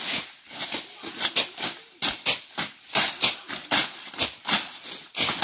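Machete slashing through grass and weeds: a quick, irregular series of short swishing cuts, about two a second, with the rustle of cut leaves and stems.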